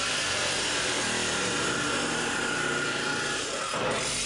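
A power grinder running under load: harsh, steady grinding noise with a faint high whine, used to shape a wider side-stand foot for the motorcycle. The sound changes abruptly about four seconds in.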